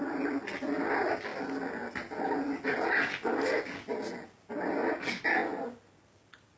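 Puppies growling in play while wrestling: a run of short, broken growls that stops about six seconds in.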